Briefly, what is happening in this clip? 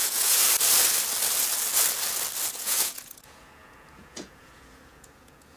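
Thin plastic food bag crinkling and rustling loudly in long stretches as it is handled and opened.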